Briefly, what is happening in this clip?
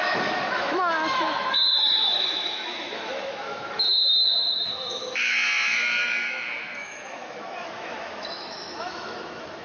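Gym crowd and players shouting during a basketball game, with a ball dribbling on the hardwood floor.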